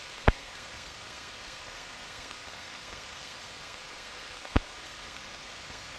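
Steady hiss of an old optical film soundtrack, with two sharp clicks about four seconds apart, the first about half a second in.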